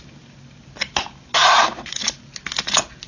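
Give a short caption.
Photocards in clear plastic sleeves and toploaders being handled and shuffled: crinkly plastic rustling and clicking.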